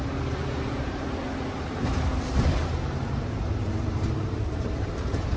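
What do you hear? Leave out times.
Small route bus heard from inside its cabin while driving: the engine and the tyres on the wet road make a steady low rumble.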